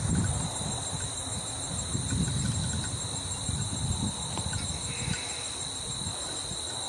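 Steady high-pitched chorus of field insects, with wind buffeting the microphone in irregular low gusts.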